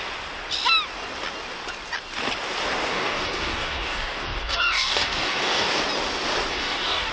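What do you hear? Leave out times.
Gulls calling.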